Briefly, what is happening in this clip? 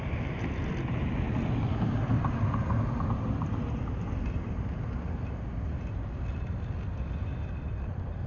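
Yoleny robotic lawn mower running, its blade and wheel motors working through overgrown grass, growing fainter as it drives away, over a steady low rumble.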